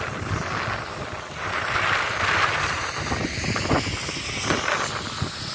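Wind buffeting the microphone in gusts, over the low running of a tracked excavator's diesel engine working some way off.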